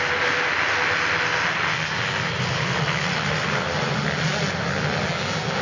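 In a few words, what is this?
motorcycle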